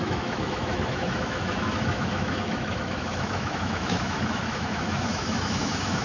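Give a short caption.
Heavy diesel engine of earthmoving machinery running steadily at idle, with no revving.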